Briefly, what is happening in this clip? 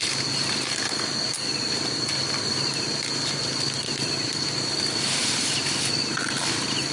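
Flattened corn stalks and leaves rustling as they are handled, with several short sharp snaps as stalks or husks break. A steady high insect drone runs underneath.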